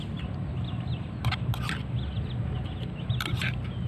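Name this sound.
rooster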